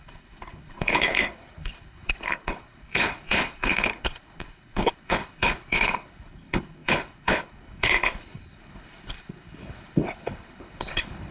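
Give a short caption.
Hand hammer striking steel on an anvil: a long, irregular run of light metallic blows, each with a short ring, as a small forged iron cabinet pull is worked cold.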